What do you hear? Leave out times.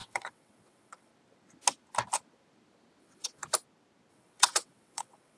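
Typing on a computer keyboard: keystrokes in short, irregular clusters with pauses between them.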